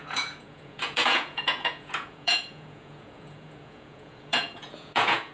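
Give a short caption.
Crockery and kitchen utensils clinking and knocking as bowls, a plate and a spoon are handled and set down: short sharp clinks, some ringing briefly, in irregular clusters with quiet gaps between.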